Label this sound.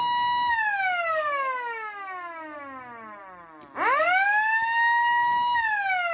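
motor siren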